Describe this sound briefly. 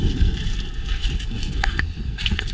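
Mountain bike ridden fast down a dirt and root-strewn trail, heard from a camera mounted on the rider or bike: wind buffeting the microphone and tyres running over dirt, with frequent sharp knocks and rattles from the bike as it hits roots and bumps.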